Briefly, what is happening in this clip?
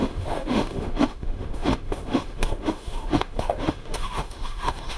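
Close-miked crunching and chewing of frosty freezer ice chunks: a steady run of sharp crackling crunches.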